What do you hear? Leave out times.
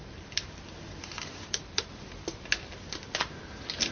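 Black plastic tape, used as an etching resist, being peeled and crumpled off a metal cutlass handle.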